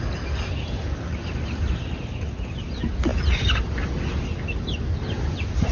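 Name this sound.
chicken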